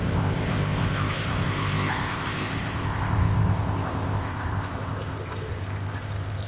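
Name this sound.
traffic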